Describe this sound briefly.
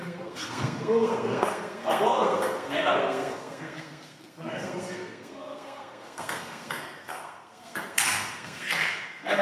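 People talking in a large hall, with sharp short clicks or pings heard again and again among the voices.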